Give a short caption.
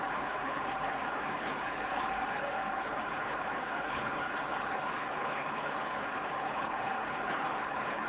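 Lathes running in a production machine shop, with a steady drone and a constant high whine.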